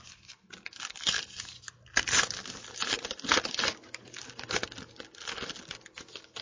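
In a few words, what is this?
card pack wrapper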